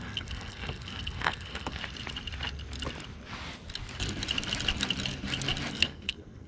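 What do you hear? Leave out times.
Fishing reel being cranked to retrieve line: a fast ticking whir that comes in runs, starting and stopping.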